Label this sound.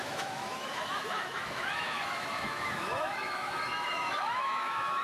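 crowd screaming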